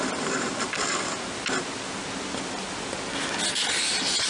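Fingers rubbing and brushing against the paper page of a comic trade paperback: a few short, soft rubs and a light tick, then a longer rub near the end.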